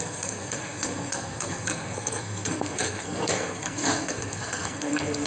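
Batata vadas, potato balls coated in gram-flour batter, deep-frying in hot oil: a steady sizzle with irregular crackles and pops as the first side fries.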